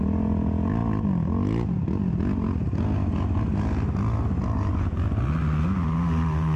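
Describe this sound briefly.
Racing ATV engine running at a low idle while stopped, with short throttle blips a few times, the revs rising and falling.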